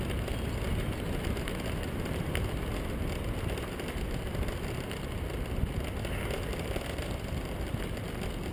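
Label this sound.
tyre noise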